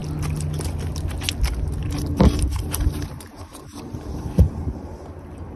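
A freshly landed spotted bay bass flopping on gravel and rocks and being grabbed by hand: scattered scuffs and clicks, with a sharp knock about two and a half seconds in and a smaller one about four and a half seconds in.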